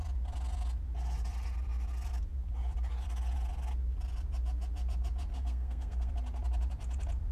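Paint marker being primed on scrap paper: its tip is pressed and worked against the paper in bouts of rapid, scratchy clicking strokes with short pauses, to get paint that is not flowing to come through.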